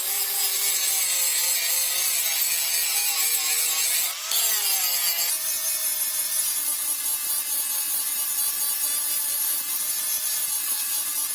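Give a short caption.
Handheld electric angle grinder running continuously, its abrasive disc grinding the steel of a chainsaw guide bar, a high whine with grinding hiss.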